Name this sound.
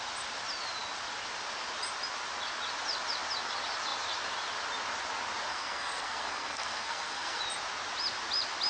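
bird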